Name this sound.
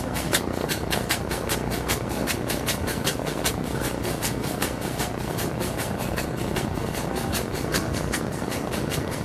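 percussion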